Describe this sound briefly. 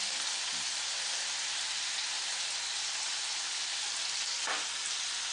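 Pork belly, scallops and kimchi sizzling steadily on a hot grill pan.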